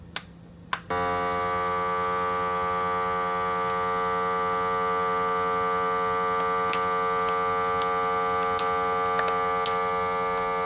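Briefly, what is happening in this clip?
Vacuum sealer's pump motor evacuating a bag of flour: two clicks.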